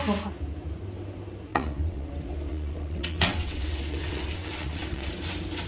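Kitchen utensils clattering against dishes: two sharp clinks, about a second and a half apart, over a steady low hum.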